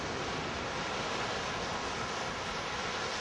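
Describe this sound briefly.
Sea surf breaking on a beach.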